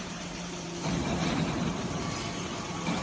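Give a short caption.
SBJ-360 hydraulic metal-chip briquetting press line running: a steady low hum from the press's hydraulic power unit under the scraping rattle of metal chips on the feed conveyor.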